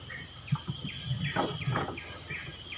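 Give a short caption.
Tropical forest ambience.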